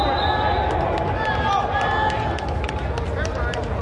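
Players' shouts and calls in a large echoing sports dome, with a string of sharp clicks from about a second in as the play gets under way, over a steady low rumble.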